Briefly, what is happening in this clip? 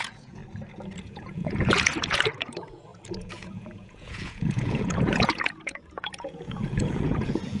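Scuba diver breathing through a regulator underwater.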